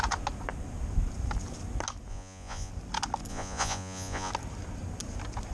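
Scattered light clicks and taps from walking a dog on a lead, over a low steady rumble. Clusters of ticks come about a quarter-second in, around two seconds in and a little past three seconds in.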